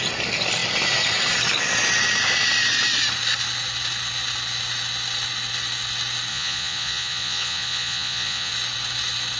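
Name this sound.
toy train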